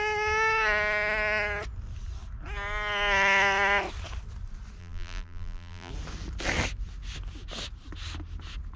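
Tabby-and-white stray cat meowing: two long, drawn-out meows, the first ending about two seconds in and the second about a second and a half long just after it, then scattered short rustles and clicks.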